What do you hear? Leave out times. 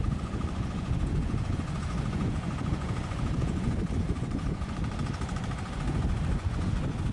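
Strong wind buffeting the microphone over breaking surf, with a steady engine drone from a motorised outrigger fishing boat running underneath.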